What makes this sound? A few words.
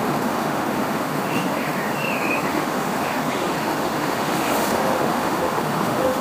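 pigeon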